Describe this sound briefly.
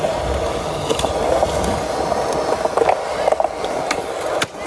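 Skateboard wheels rolling on smooth concrete, a steady rumble broken by sharp clacks of the board and trucks.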